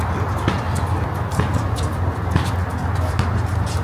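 A basketball bouncing on an outdoor hard court: four bounces about a second apart, the last the loudest, over a steady low hum.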